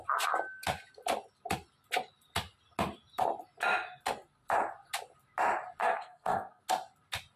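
Pestle pounding small freshwater crabs in a mortar to mash them: steady, evenly spaced strikes about two to three a second, each a knock with a short ringing ping.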